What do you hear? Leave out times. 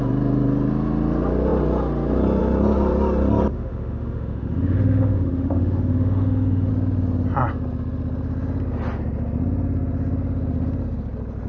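Yamaha Ténéré 700 parallel-twin engine running as the motorcycle rides along a loose gravel road, its note rising and falling with the throttle, with a few short knocks.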